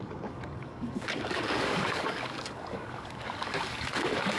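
Water splashing and sloshing as a hooked yellowfin tuna thrashes at the surface beside the boat's hull, in two spells: the first starts about a second in, the second near the end.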